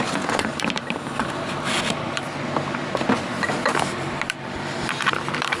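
Camera handling noise: irregular clicks, taps and rubbing as the camera is gripped and moved around, over a faint steady hum.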